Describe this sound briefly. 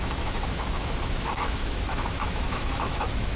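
A pen scratching on paper in short, irregular strokes as lines are drawn along a ruler, over a faint steady room hiss.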